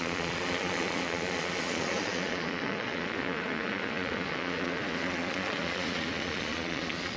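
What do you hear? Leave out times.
Heavy diesel engine running steadily, with a few short knocks and rattles now and then.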